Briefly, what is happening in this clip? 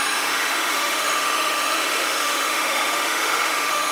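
SCM Morbidelli N100 CNC router running steadily as it machines MDF: an even spindle whine over the rush of the machine's dust extraction.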